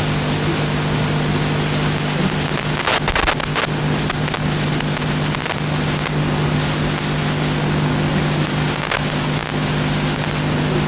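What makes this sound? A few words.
electrical hum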